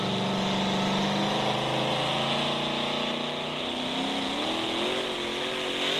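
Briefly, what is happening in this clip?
Supercharged engine of a modified two-wheel-drive pulling truck running flat out under load while pulling a sled, its pitch wavering up and down as the truck bounces down the track.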